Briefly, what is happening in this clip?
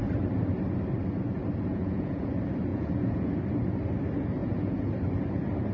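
Steady road and engine noise heard from inside a vehicle travelling at speed along a highway.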